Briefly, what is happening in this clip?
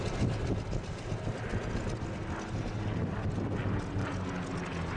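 F4U-4 Corsair flying overhead, its 18-cylinder Pratt & Whitney R-2800 radial engine and propeller giving a steady, loud drone.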